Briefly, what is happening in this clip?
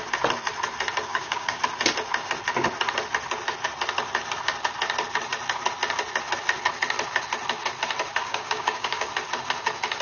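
Hasler Bern RT9 railway tachograph running, its mechanism giving a rapid, even mechanical ticking.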